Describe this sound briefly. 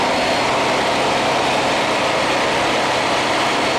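A Kitfox IV light aircraft's piston engine and propeller running steadily in flight, heard from inside the cockpit as a loud, even drone.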